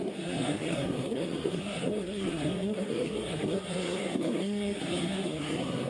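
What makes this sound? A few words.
motorcycle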